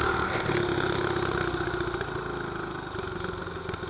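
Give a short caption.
Mini bike's 212cc single-cylinder engine with an aftermarket exhaust pipe, running steadily under way.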